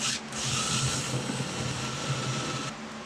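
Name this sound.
power drill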